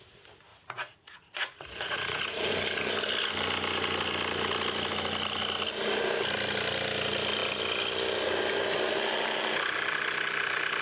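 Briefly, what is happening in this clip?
A few quick ratcheting clicks from trigger bar clamps being tightened.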